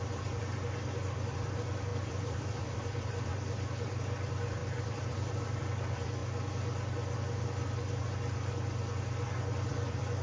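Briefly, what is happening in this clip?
Whirlpool Supreme belt-drive washer's motor and drain pump running with a steady low hum and a faint steady whine while the wash water is pumped out of the tub.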